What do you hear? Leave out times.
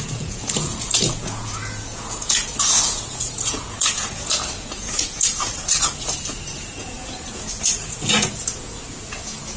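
A person chewing and biting crisp fried food close to the microphone.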